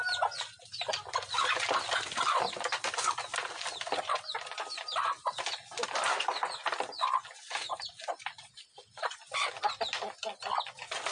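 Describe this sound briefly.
A flock of village chickens (ayam kampung and Bangkok crosses) clucking as they crowd a feeding trough, with many short taps all through.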